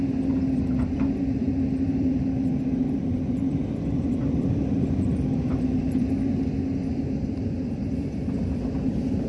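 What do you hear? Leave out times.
Hyundai crawler excavator's diesel engine running steadily under digging load, with a steady low hum. A few faint knocks of soil and stones against the bucket come through now and then.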